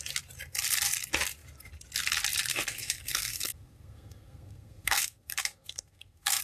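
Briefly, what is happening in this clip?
Soft red clay balls with a hard, glossy dried shell being cracked and squeezed by hand.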